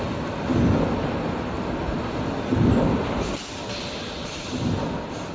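A wire mesh welding machine with a row of pneumatic welding heads is running. The heads cycle with a dull thump about every two seconds, and short sharp air hisses come in the second half, over steady machine noise.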